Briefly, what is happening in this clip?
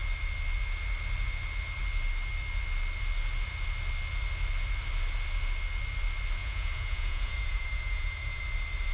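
F-100 Super Sabre's Pratt & Whitney J57 turbojet running steadily.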